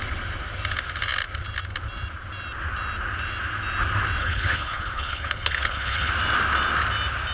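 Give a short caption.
Paragliding variometer beeping in a steady train of short high tones, its pitch shifting up and down: the audio signal of the glider climbing in lift. Wind rushes across the microphone throughout.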